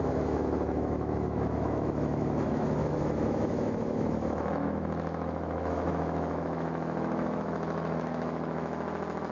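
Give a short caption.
Tugboat's diesel engine running steadily, a continuous drone whose pitch shifts a little now and then as the boat works through the river ice.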